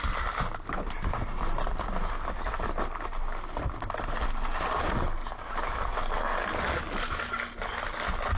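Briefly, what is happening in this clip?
Foil trading-card pack wrappers crinkling and rustling in the hands.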